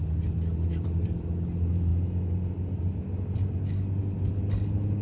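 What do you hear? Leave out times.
Car engine and road rumble heard inside the cabin.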